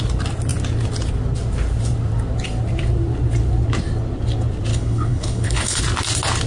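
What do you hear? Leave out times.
Clear slime being worked by hand: scattered sticky clicks and crackles.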